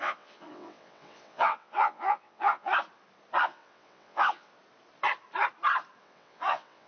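Border terrier barking excitedly at a hanging moose head, about a dozen short, sharp barks in irregular groups of one to three.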